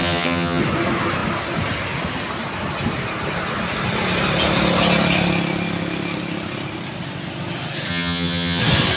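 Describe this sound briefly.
Road traffic passing on a highway: vehicles drive by one after another, the noise swelling and fading with each pass.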